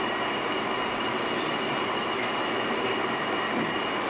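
Steady room tone: an even hiss with a faint, steady high whine and no distinct events.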